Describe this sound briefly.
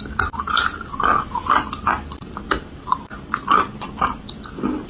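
Close-up mouth sounds of a person biting and chewing chalk.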